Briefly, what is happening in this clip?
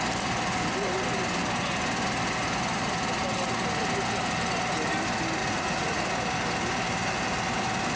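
Fire truck's engine running hard and steady to drive its water pump, with a constant whine held through, and faint voices underneath.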